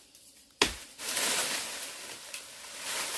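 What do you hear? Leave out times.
Chopping into wood with a blade.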